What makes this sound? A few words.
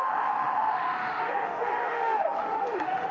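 shouting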